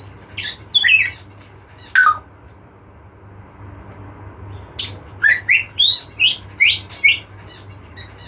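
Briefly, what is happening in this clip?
African grey parrot whistling and calling in short separate notes, several of the whistles sliding down in pitch, mixed with sharp clicks.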